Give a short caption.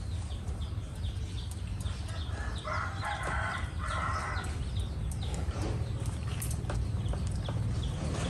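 A macaque grooming a man's hair: a scatter of small clicks and picking sounds over a steady low rumble.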